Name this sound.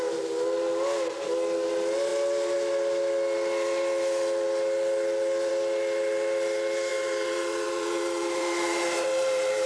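steam train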